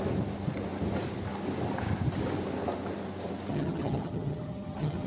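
Electric motor and hydraulic pump of a vertical PET-bottle baling press running with a steady hum, under a dense, irregular crackling.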